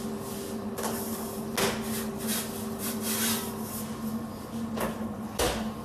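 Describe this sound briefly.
Handling knocks and clunks, about five spread out.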